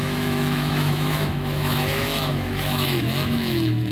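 Mud truck engine revving hard at high rpm through deep mud, its pitch steady at first, then dipping and wavering in the last second or so. Over it is a rushing hiss from the spinning tyres throwing mud and water.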